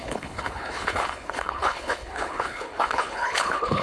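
Footsteps of a person walking on a dry dirt path, a few irregular steps, with faint voices in the background.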